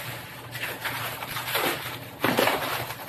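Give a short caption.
Rustling and rubbing of packaging wrap as a spare drone battery is handled and unwrapped.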